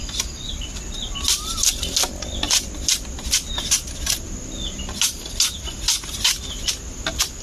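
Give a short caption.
Machete chopping at a green bamboo pole.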